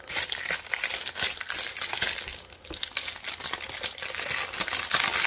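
Thin clear plastic packaging crinkling and crackling as it is handled, with brief lulls about half a second and two and a half seconds in.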